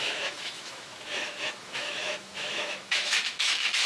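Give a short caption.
Gloved hands handling plastic cups, lids and a foam brush on a workbench: light clicks, scrapes and rubbing.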